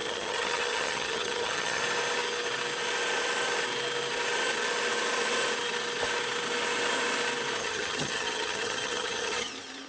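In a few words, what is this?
milling machine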